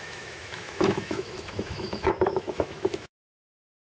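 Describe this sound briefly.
Handling and tipping out a black plastic bucket of potato plants into a wheelbarrow: knocks and scrapes of the bucket against the barrow, with soil and roots tumbling and rustling.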